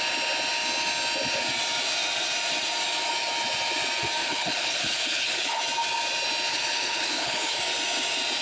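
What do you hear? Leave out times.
Handheld craft heat gun blowing steadily, a constant fan-and-air rush with a faint steady whine, drying wet watercolour-powder paint on paper.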